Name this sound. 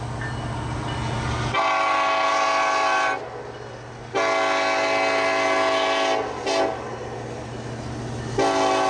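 train horn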